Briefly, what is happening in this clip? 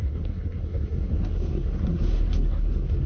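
Car engine and tyre/road rumble heard from inside the moving car, cruising steadily.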